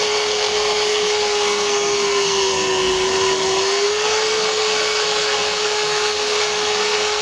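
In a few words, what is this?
mitre saw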